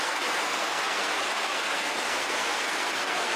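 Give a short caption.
Kanto Railway KiHa 0 series diesel railcar pulling into a station platform and standing there with its engine running: a steady, even rushing noise that hardly changes in level.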